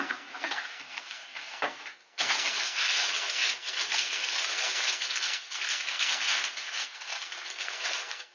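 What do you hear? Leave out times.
Unpacking a cardboard shipping box by hand: cardboard flaps and tape scraping, with a plastic bag and tissue paper rustling and crinkling as a shoe box is lifted out and its wrapping pulled open. The noise comes in stretches with a couple of short pauses.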